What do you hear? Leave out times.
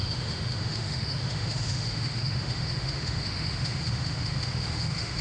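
Insect chirping in a high-pitched, steady, evenly pulsed rhythm, over a steady low rumble.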